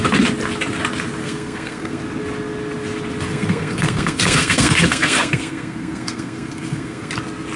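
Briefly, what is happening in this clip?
Pembroke Welsh corgi panting in several short bouts.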